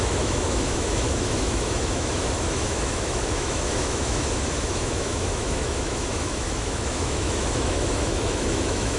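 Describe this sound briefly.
Surf breaking and washing over rocks, heard as a steady wash of noise, with a heavy low rumble of wind on the microphone.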